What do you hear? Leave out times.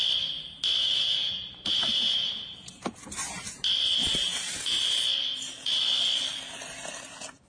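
Smoke alarm sounding in the three-beep evacuation pattern: three loud, high beeps.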